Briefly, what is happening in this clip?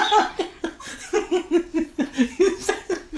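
A fit of helpless laughter.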